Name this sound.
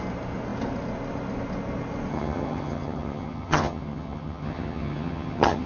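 baking tray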